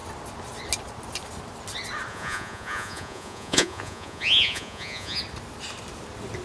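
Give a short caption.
Birds calling.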